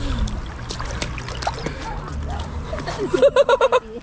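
River water running and splashing around stepping stones. Near the end, a short burst of rapid laughter close to the microphone is the loudest sound.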